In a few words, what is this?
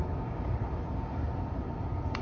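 room tone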